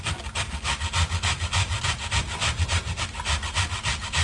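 Cauliflower being grated by hand on a flat metal grater: a rasping scrape repeated in an even rhythm, about four to five strokes a second.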